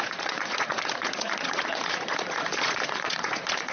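An outdoor audience applauding, a dense patter of many people clapping.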